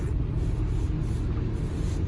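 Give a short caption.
Steady low rumble of a van's cabin with the vehicle running.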